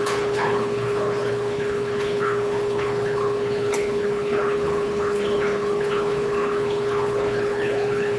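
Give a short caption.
Small stainless saucepan of banana blossom simmering, with scattered soft pops and ticks from the bubbling over a steady, even hum.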